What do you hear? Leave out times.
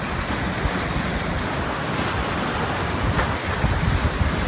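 Steady wash of sea waves breaking on a rocky shore, with wind rumbling on the microphone.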